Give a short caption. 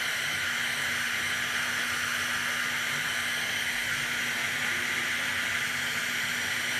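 Electric heat gun running steadily: a constant rush of blown air with a steady hum beneath it, heating clear heat-shrink tubing around a battery pack.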